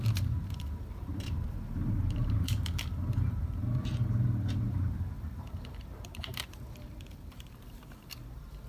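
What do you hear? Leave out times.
LEGO Technic plastic parts handled and snapped together: scattered sharp clicks as pins are pushed into beams, over a low rumble of handling.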